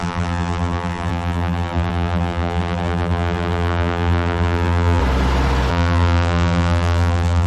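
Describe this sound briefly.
Ford 8N tractor's four-cylinder flathead engine running steadily under load, pulling a cultivator through the ground.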